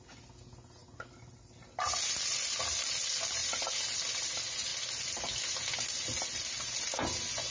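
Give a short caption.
Diced onion sizzling in hot oil in a nonstick wok.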